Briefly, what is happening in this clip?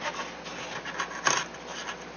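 Hobby knife shaving and carving the corners off a wooden chin block: a run of short scraping cuts through the wood.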